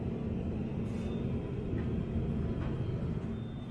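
Steady low rumble and hum of a supermarket's background noise beside the chilled drinks shelves.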